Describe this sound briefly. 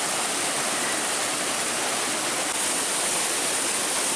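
Water rushing and splashing over boulders in a rocky stream's small cascades and waterfall: a loud, steady rush whose tone shifts slightly a few times.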